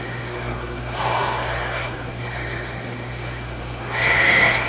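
Two heavy breaths, each about a second long, a little after the start and again about four seconds in, from a person working hard through glute bridge reps; faint, with a low steady hum beneath.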